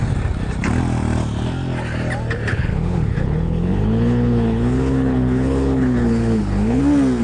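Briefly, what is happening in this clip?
Motorcycle engine running on a dirt trail under off-road riding.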